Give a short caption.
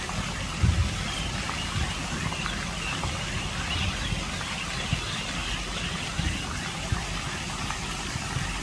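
Lake fountain jets splashing steadily into the water, a continuous hiss of falling spray over a low rumble.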